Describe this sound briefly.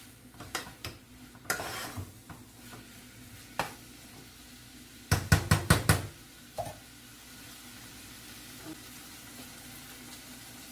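A spoon stirring and scraping a ground beef mixture in a saucepan while it sizzles, in repeated strokes.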